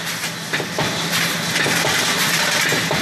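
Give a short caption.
Polystyrene foam food-container forming machine running.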